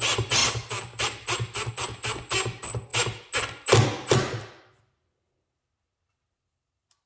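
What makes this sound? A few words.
power tool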